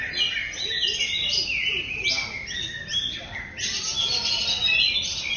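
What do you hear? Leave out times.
Many caged greater green leafbirds (cucak hijau) singing at once in a songbird contest: a dense, continuous tangle of overlapping high chirps and whistles.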